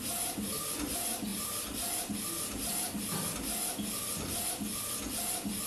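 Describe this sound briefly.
A4 UV flatbed inkjet printer running a print job, its print-head carriage shuttling back and forth in a fast, even, repeating rhythm.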